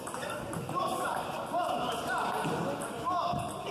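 Voices talking in a large echoing sports hall, with a few knocks of a table tennis ball bouncing between points.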